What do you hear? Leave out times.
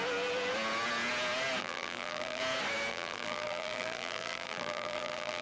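Onboard sound of the Benetton's Renault 3.0-litre V10 Formula 1 engine under full throttle. It climbs slowly in pitch through each gear.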